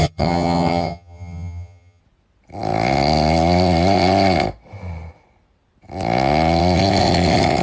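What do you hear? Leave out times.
Loud, rhythmic snoring.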